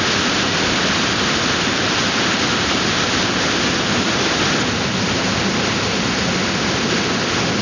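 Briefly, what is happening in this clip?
Loud, steady rush of a large waterfall plunging into a churning pool.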